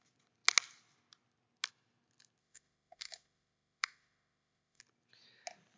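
A large altar-bread host being snapped into pieces over a metal paten: a sharp double crack about half a second in, then single small snaps and clicks roughly once a second.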